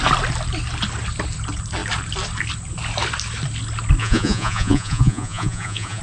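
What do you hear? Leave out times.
Pool water splashing and sloshing as a child swims.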